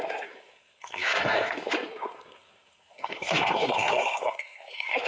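Paddle strokes splashing in pond water as a small homemade boat is paddled: four strokes, about one every two seconds.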